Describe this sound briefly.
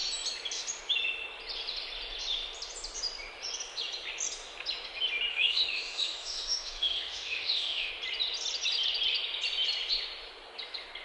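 Many songbirds singing at once: a dense, overlapping chorus of high chirps and trills with no pause.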